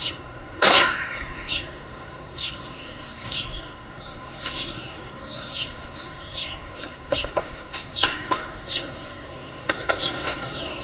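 Small birds chirping, a scatter of short, high calls, with one sharp knock about half a second in and a few faint clicks near the end.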